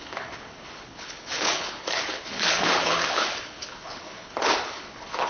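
Bubble wrap and plastic packaging crinkling and rustling as it is handled and pulled open, in several loud bursts from about one and a half seconds in.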